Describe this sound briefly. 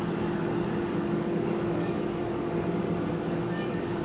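Blue Elephant 2130 ATC CNC router's spindle running and its bit cutting grooves into an MDF sheet, a loud, steady machine hum with faint occasional ticks.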